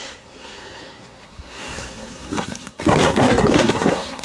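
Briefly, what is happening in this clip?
Clear plastic sheeting being handled.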